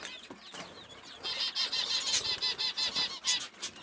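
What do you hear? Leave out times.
Pekin bantam chicks peeping in short high calls, with rustling and clicking as they scratch and peck in a tray of chick crumb.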